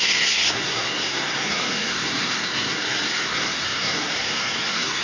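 Handheld hair dryer blowing with a steady, even hiss. A louder, higher-pitched hiss on top of it cuts off abruptly under a second in.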